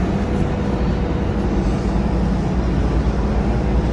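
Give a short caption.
Steady low rumble with a faint hum and no distinct events, typical of machinery running in the background of a building site.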